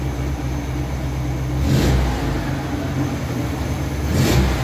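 1979 Alfa Romeo Alfetta engine idling and blipped twice, about two seconds in and again near the end, the revs rising and falling back each time: the car clearing her throat.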